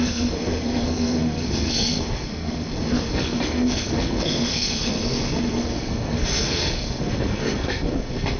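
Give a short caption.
Passenger train running on the track, heard from an open coach window: a steady rumble and rush of wheels on rail with stretches of high wheel squeal, typical of wheels grinding through curves.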